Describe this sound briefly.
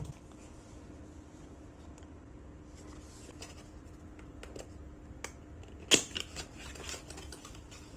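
Hands handling cosmetics packaging: plastic lip-gloss tubes and small cardboard skincare boxes being picked up, set down and opened, giving scattered taps, clicks and rustles.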